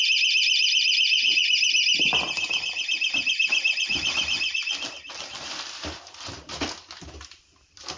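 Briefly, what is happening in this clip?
Personal alarm shrieking with a fast-warbling, high-pitched tone.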